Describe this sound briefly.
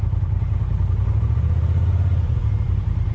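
Off-road vehicle's engine running steadily at low revs.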